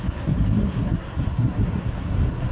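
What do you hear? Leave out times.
Low, uneven rumble of background noise with no speech.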